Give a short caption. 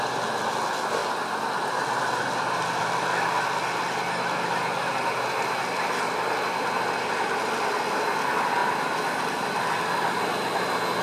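Garden-scale model trains running on outdoor track.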